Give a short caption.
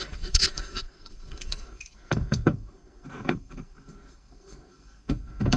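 Metal hand tools clinking and knocking as a wrench is pulled from a cluttered armrest storage bin and fitted to a bolt in the tractor cab's roof lining: a series of separate sharp clinks and clunks.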